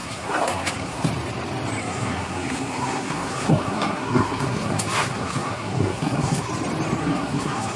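Sharp metallic clinks and taps of small metal parts and tools being handled on an engine cylinder head, a few scattered strikes, over a steady hum of workshop and traffic noise.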